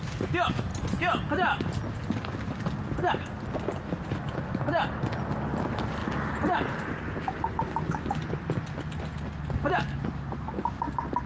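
A man's short, sharp wordless calls, repeated every second or two, urging a pony on a lead rope. About two-thirds of the way in and again near the end there are quick runs of light clicks.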